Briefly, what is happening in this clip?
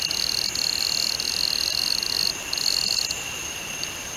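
Night-time background chorus of unseen calling animals.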